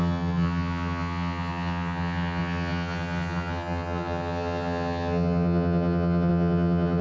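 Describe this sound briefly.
John Deere 5085E tractor's four-cylinder diesel engine running steadily.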